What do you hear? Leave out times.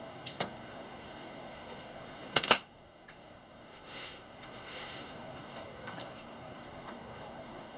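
Kitchen handling sounds at a cutting board: scattered light taps.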